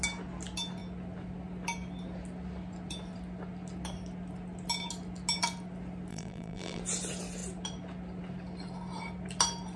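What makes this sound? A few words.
cutlery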